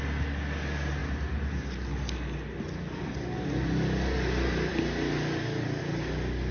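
A low, steady rumble that swells about three and a half seconds in, with a couple of faint clicks about one and a half seconds in.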